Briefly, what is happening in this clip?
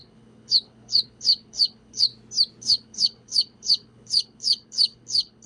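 A week-old chick giving loud distress peeps, each a short call falling in pitch.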